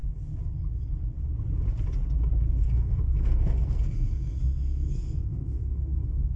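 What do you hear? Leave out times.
Car cabin noise while driving: a steady low rumble of engine and tyres.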